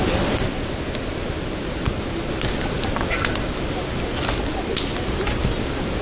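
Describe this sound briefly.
Campfire crackling: irregular sharp pops and snaps over a steady low background noise.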